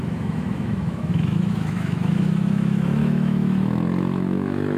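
Honda PCX 160 scooter with a freshly fitted aftermarket racing exhaust, its single-cylinder engine running at low revs as it moves off, then the exhaust note climbing in pitch about three seconds in as it accelerates away.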